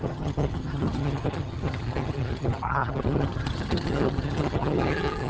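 Heavy wind buffeting the microphone of a mountain bike camera on a fast downhill run over a dry dirt trail, with steady rattling and knocking from the bike over rough ground. A short shout from a voice near the end.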